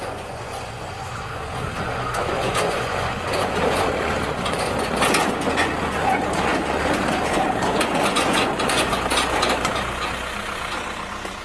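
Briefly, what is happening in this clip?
Engine of an Isuzu NPR HD stake-bed truck running as the truck drives up through snow.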